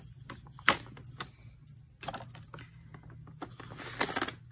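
Scattered light clicks and ticks of a plastic paint tub and its lid being handled and worked open, with a sharper click about a second in and a pair of sharp clicks near the end.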